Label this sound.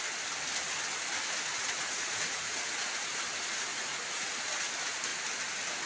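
rain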